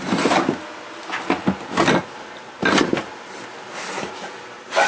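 Batteries' plastic cases sliding and knocking against the plywood and wooden battery bay as they are pushed into place, in several separate short scrapes and bumps.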